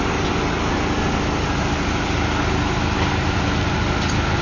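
Steady low rumble of an engine idling, holding an even level throughout.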